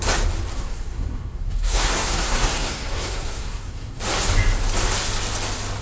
Sound effects > Objects / House appliances
People interaction noise - 4
A series of me recording multiple takes in a medium sized bedroom to fake a crowd. Clapping/talking and more atypical applause types and noises, at different positions in the room. Here interacting with different objects and stuff. Recorded with a Rode NT5 XY pair (next to the wall) and a Tascam FR-AV2. Kind of cringe by itself and unprocessed. But with multiple takes mixed it can fake a crowd. You will find most of the takes in the pack.